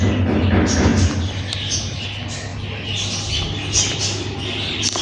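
Short high-pitched animal chirps, several a second, over a low steady hum.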